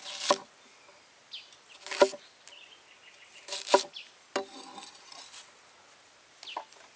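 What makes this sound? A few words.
cleaver chopping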